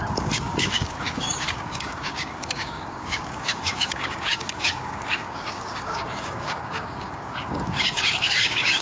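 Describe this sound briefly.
A mixed flock of Canada geese and gulls calling on the water, with honks and many short sharp calls.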